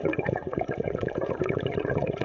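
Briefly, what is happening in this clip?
A scuba diver breathing underwater in a slow cycle.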